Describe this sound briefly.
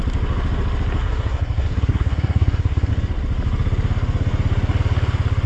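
ATV engine running quietly.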